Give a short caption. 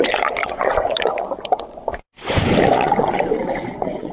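Bubbling, trickling water with many small pops and gurgles.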